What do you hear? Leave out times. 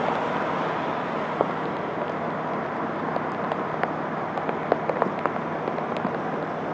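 Steady rain falling on the open freeway, with scattered drops ticking near the microphone and the hiss of vehicles on the wet pavement.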